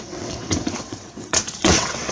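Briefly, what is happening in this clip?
Cardboard display box being torn open along its perforated front by hand: scattered rustling and creaking of card.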